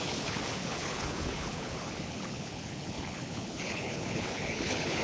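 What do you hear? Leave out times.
Sea surf breaking and washing over the shallows, a steady rush that swells and fades in slow surges.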